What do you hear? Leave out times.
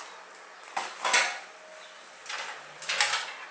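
Clicks, rattles and knocks of parts being handled in a Segotep Raynor steel mid-tower PC case.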